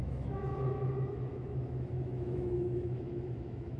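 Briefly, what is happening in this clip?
Sendai Subway Namboku Line train running between stations, heard from inside the car.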